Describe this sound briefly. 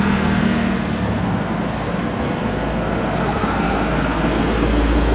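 Heavy diesel trucks passing on a road, their engines running with tyre and traffic noise, and a horn sounding.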